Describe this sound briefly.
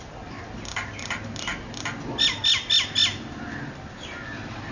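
Common myna calling: a run of quieter calls.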